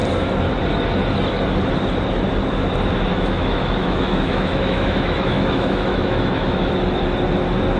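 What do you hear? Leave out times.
Steady low drone of ship engines under a wash of wind and water noise.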